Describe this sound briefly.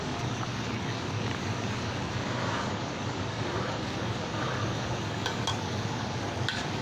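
A steady rushing noise under a pot of simmering curry.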